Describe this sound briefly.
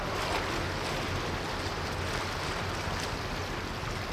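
A ship under way on open water: a steady wash of water and wind with a faint low, even engine drone underneath.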